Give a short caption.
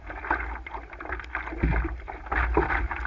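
Water slapping and splashing against a stand-up paddleboard and the paddle blade dipping in with each stroke, heard close up from a camera on the board, in a quick irregular run of splashes over a low rumble of wind and water on the microphone.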